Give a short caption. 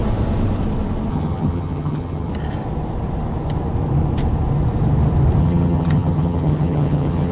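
Holden VT Commodore's 3.8 L Ecotec V6 under hard acceleration, heard from inside the cabin, its pitch climbing repeatedly as it pulls, with wind and tyre noise.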